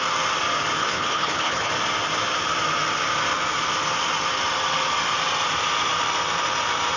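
Hitachi RP-100WSY screw compressor running steadily: a loud, even mechanical whir with a constant high hum, unchanging throughout.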